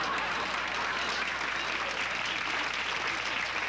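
Audience applauding steadily after a sitcom punchline.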